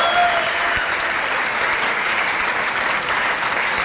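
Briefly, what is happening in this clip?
A large seated audience applauding steadily.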